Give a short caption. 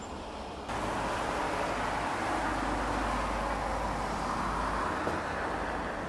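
Steady background hum of distant road traffic, no bird calls standing out.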